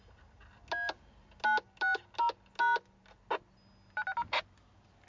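DTMF keypad tones from a handheld radio: five separate two-tone beeps, A-9-6-0-#, the PIN access code for remote control of a Kenwood TM-V71A, followed by a quick flurry of shorter beeps and a few clicks. No answer-back tone follows; the operator thinks the code was keyed too slowly to be accepted.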